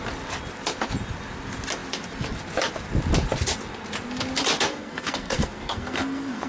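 Hard plastic side panel of an ATV being pushed and snapped back into place by hand: an irregular run of sharp plastic clicks, taps and rattles, with a heavier thump about halfway through.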